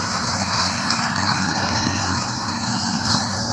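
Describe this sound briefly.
A small farm tilling machine's engine runs steadily some way off, a low even hum.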